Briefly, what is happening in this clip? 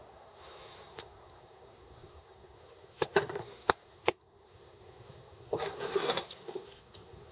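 Steel internal parts of a Sturmey-Archer S5C five-speed hub being handled and worked with pliers: scattered metallic clicks, taps and short scraping rattles of steel on steel, with a few quiet gaps between them.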